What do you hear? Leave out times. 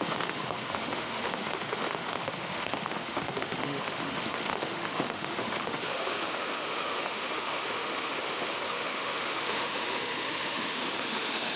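Rain falling steadily, a dense patter of drops.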